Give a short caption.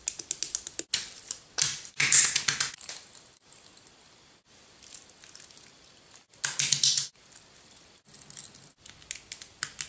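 A raw whole chicken being rubbed hard and fast with a green onion stalk by hand, giving a rapid wet rubbing and scraping noise.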